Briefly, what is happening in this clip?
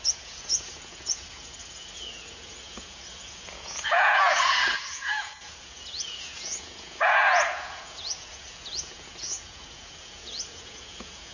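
Red muntjac barking.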